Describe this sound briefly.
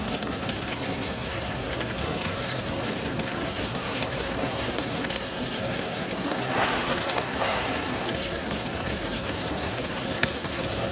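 Shaking table running: the drive head and motor hum steadily while washing water pours and rushes over the fiberglass deck, with faint irregular ticks in the rush.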